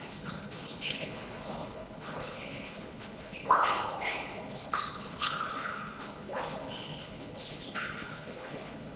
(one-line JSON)
{"title": "Namur, Belgique - Underground mine", "date": "2018-12-25 13:00:00", "description": "Short soundscape of an underground mine. Rain into the tunnel and reverb.", "latitude": "50.48", "longitude": "4.97", "altitude": "160", "timezone": "Europe/Brussels"}